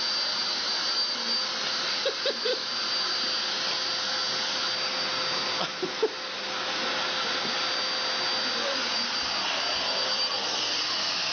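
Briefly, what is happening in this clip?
Canister vacuum cleaner running steadily, a high whine over the rush of air.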